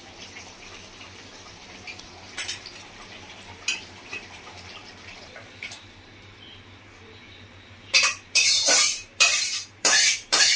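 Metal spatula scraping a steel kadai in a run of loud, quick strokes, about two a second, as curry is scraped out into a steel bowl. Before that, only a few light metal clinks.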